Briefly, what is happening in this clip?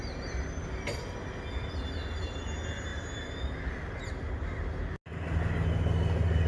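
Passenger train coaches rolling past on curved track.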